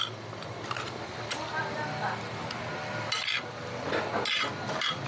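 Metal spoon clinking against a glass bowl and plate while eating, about half a dozen separate clinks spread irregularly.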